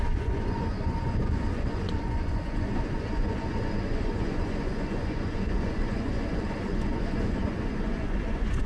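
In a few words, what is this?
bicycle ride noise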